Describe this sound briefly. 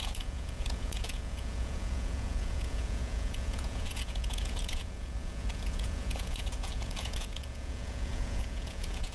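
Computer keyboard typing: irregular keystroke clicks, in quick runs with short pauses, over a steady low hum.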